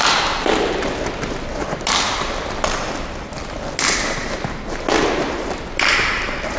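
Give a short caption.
Sharp percussive snaps from small hand-held objects played by ensemble performers.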